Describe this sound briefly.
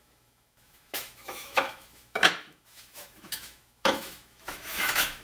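Metal bench plane shaving a cherry board, flattening its twisted face: short rasping strokes come in quick runs.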